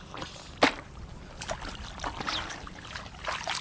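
Shallow water splashing and sloshing as hands work through it, with scattered sharp slaps and one loud splash about a second in.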